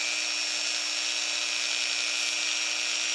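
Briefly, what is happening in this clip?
Dremel rotary tool with a buffing pad running at a steady speed while buffing a steel Glock safety plunger with polish, a high whine over a hiss.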